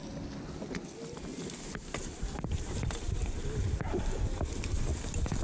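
Mountain bike rolling over a rough dirt trail: a low tyre-and-trail rumble that grows louder about one and a half seconds in, with scattered sharp clicks and rattles from the bike's chain and parts.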